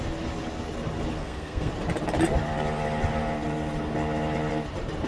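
Motorcycle engine running at steady revs under a low rumble of wind and road noise. Its pitch steps up about halfway through.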